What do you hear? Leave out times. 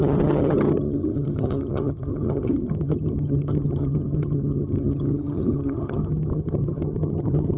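Underwater sound of a diver's breathing.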